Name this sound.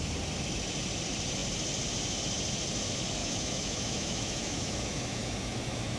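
cicada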